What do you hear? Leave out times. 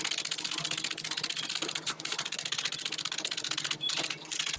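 Felting needle stabbing rapidly and repeatedly through a tuft of wool into a foam pad, a fast run of crisp clicks.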